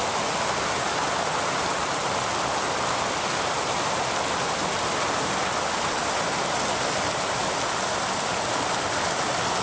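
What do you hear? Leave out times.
Small waterfall on the Black River.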